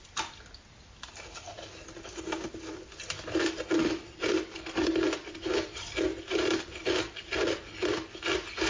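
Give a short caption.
Hard ice chunks dusted with matcha powder crunched between the teeth, close to the microphone.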